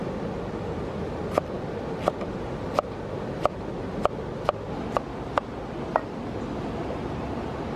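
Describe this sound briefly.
Kitchen knife chopping pineapple on a wooden cutting board.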